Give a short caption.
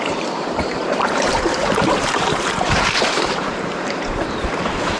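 River water splashing and gurgling in the shallows.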